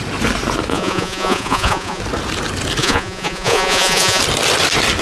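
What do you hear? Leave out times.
Clear plastic packaging crinkling as it is handled.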